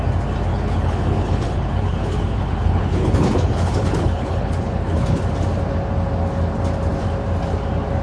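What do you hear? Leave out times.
Inside a Hyundai Super Aero City city bus under way: a steady low engine drone and road noise, with a few brief knocks from the cabin.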